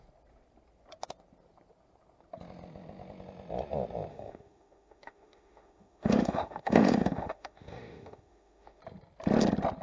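Husqvarna 572 XPG two-stroke chainsaw idling and being revved in several short throttle blips, each rising and falling in pitch, the loudest around six to seven seconds in.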